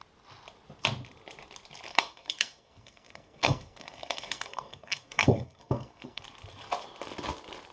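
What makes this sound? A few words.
plastic wrapping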